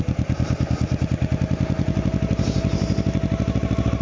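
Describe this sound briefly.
Kawasaki Ninja 650R's parallel-twin engine running at low revs with a steady, even pulsing beat as the bike rolls slowly.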